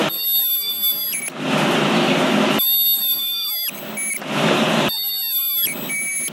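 Hand-held ultrasonic welder (Sonics & Materials) spot-welding a chicken manure belt: a steady high-pitched whine, broken four times by a loud, harsh squeal lasting up to about a second each time the tip is pressed into the belt.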